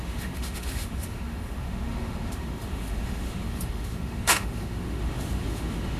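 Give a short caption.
Freight train of autorack cars rolling past: a steady low rumble of wheels on rail.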